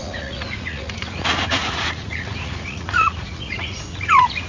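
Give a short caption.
Birds chirping with scattered short calls and quick pitch glides.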